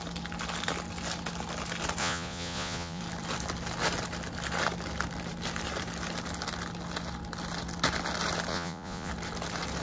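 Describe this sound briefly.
Plastic instant-ramen wrapper crinkling and crackling as hands squeeze and break up the noodle block inside the package.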